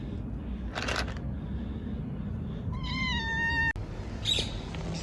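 A stray cat meows once, a high, slightly wavering meow just under a second long, about three seconds in. A short burst of noise comes about a second in, and a low steady rumble runs underneath.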